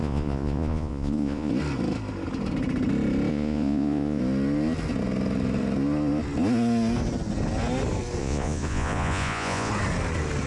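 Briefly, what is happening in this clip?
Dirt bike engines revving, their pitch climbing and dropping again and again.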